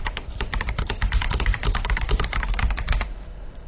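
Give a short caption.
Typing on a KBD67 Lite 65% mechanical keyboard fitted with Gateron Yellow linear switches.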